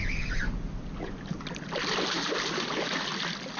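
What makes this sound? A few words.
fishing reel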